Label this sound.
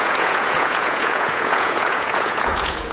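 applause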